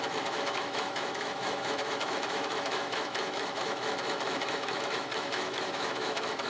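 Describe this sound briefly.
Milling machine running steadily under CNC control, its spindle driving a right-angle attachment's 60-degree cutter as it thread-mills a 10-24 thread into a 3/16 inch drill-rod blank. A steady machine noise with a constant hum.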